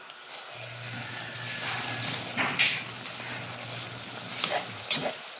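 A spatula stirring and scraping in a nonstick pot of simmering sauce, with a few short knocks and scrapes, the loudest about two and a half seconds in and just before the end. A low steady hum runs underneath from about half a second in until about four and a half seconds in.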